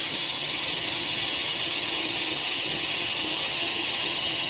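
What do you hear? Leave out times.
GR-7 experimental turbojet engine running.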